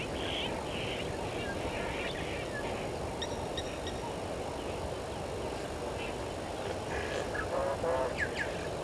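Wild birds calling in short repeated calls over a steady background hiss, with a louder run of calls about seven to eight seconds in.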